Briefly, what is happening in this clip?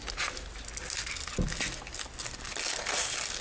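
Clear plastic shrink-wrap being torn and peeled off a boxed album, crinkling and crackling irregularly.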